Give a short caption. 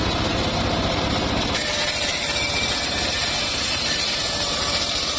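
Homemade circular saw bench running under power, its large blade ripping mahogany planks.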